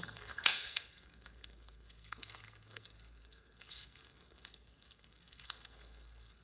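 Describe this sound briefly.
Hands kneading and squishing a large mass of slime mixed with clay, foam beads and sequins in a glass dish.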